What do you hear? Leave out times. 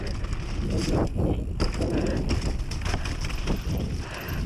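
Downhill mountain bike running fast over a dirt trail: a steady rumble and crunch of the tyres on dirt and stones, with rattling knocks from the bike over bumps.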